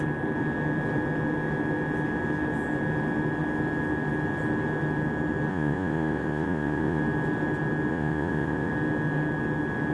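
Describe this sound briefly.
Airbus A320-232 cabin noise in flight: a steady rush of airflow with a constant hum of steady tones from its IAE V2500 engines.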